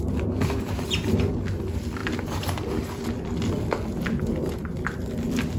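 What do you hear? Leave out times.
Hands squeezing and crumbling soft reformed gym chalk and digging into loose chalk powder: a continuous soft, powdery crunching with many small crackles scattered through it.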